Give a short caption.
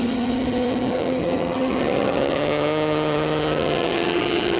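Onboard sound of a superbike's engine running hard on track: a loud, steady engine note that sinks slowly through a long corner and climbs again as the bike accelerates.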